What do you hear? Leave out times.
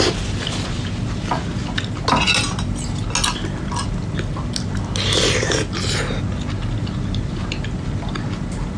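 Close-up eating sounds: chewing, with a spoon and fork clinking and scraping on a ceramic plate in scattered short clicks over a steady low hum.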